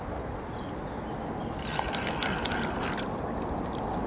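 A fixed-spool fishing reel being wound in two short spells, about two seconds in and again near the end, as a fish is played in on the float rod, over a steady low rumble.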